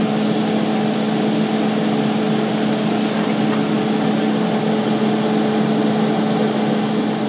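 Steady whooshing hum of a running fan or motor, with a constant low hum tone and its overtone, unchanging throughout.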